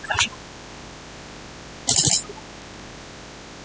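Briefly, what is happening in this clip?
Scattered clicking from a computer mouse and keyboard.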